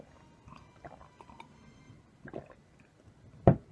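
A person drinking water from a glass, with faint gulping and swallowing sounds, then two sharp knocks close together near the end.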